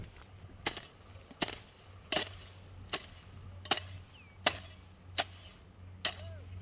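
Rhythmic chopping strikes of a hand hoe cutting into dry soil while weeding, about nine blows roughly three quarters of a second apart, over a steady low hum.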